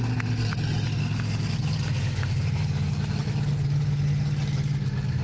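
Bigfoot monster truck's engine running loud as the truck drives past, its note rising a little partway through.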